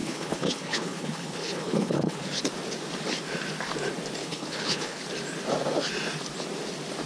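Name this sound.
footsteps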